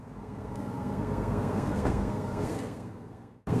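Rustling, shuffling handling noise as the camera is picked up and moved. It swells over a couple of seconds, fades, and cuts off suddenly near the end.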